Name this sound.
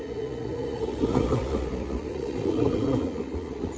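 train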